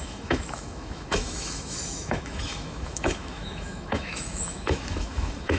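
Footsteps climbing rough stone steps, one sharp step about every second.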